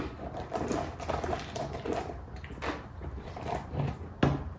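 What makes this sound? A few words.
candy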